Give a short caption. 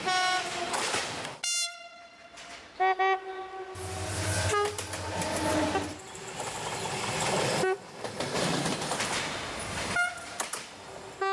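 A montage of diesel train horns, a string of short blasts cut one after another, some sounding a single note and some a chord, with passing trains running by on the rails in between.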